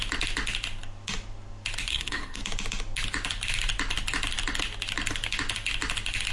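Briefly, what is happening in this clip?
Fast, continuous typing on an F1-8K custom mechanical keyboard with JWK Cotton Candy switches, GMK keycaps and a polycarbonate sandwich plate with O-rings: a dense stream of keystroke clacks.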